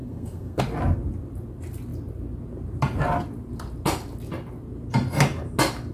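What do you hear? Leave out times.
Utensil clinking against cookware: a dozen or so irregular clinks and knocks, some ringing briefly.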